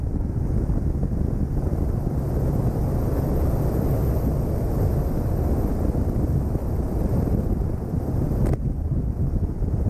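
Heavy wind buffeting on the microphone of a bass boat running across open water, a steady low rumble with no clear engine note; a single faint knock about eight and a half seconds in.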